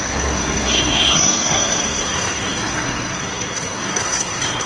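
Road traffic: the steady hum of motor vehicles, with the low engine rumble of a passing small truck over the first second and a half. A short high-pitched tone sounds about a second in.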